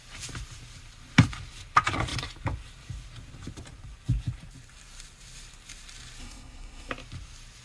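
Mostly near silence, broken by a few faint, short rustles and taps of paper and card being handled while a journal signature is hand-stitched. The clearest come about a second and a half and two seconds in.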